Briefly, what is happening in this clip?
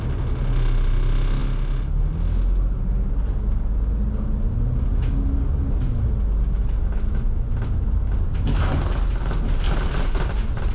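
Double-decker bus heard from inside the cabin: a steady low engine and road drone.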